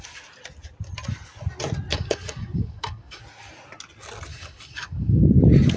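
Scattered light taps and scrapes from a mason working wet cement around the base of a rebar pillar. About five seconds in, a loud low rumble lasts for about a second.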